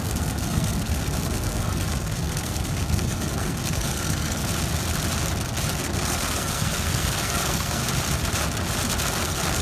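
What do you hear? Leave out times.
Heavy rain pelting the roof and windshield of a truck driving on a wet highway, over the steady low rumble of its engine and tyres.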